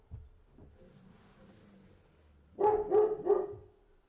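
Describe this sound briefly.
A dog barking.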